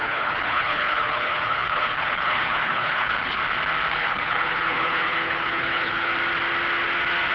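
BMW E28 528e race car's 2.7-litre eta straight-six running hard under load, its pitch climbing slowly as the car accelerates, heard from inside the cabin with a steady rush of wind and road noise.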